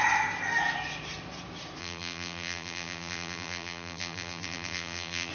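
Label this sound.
rooster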